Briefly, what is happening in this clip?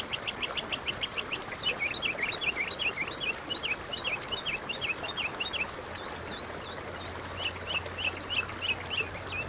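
A small songbird singing over steadily flowing water.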